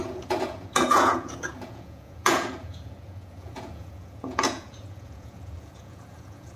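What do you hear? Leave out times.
Water poured into a hot steel kadai of fried turnip and spices.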